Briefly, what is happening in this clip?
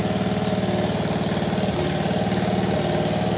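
Engine of a custom Cub Cadet 782-based crawler tractor running steadily at low speed as the machine moves.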